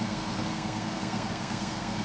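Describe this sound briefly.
A water tanker truck's engine runs steadily, with the hiss of a high-pressure hose jet spraying the pavement.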